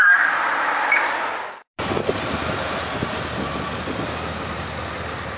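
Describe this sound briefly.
Emergency vehicles on call.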